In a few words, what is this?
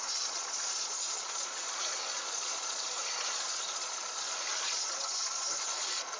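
water sprayer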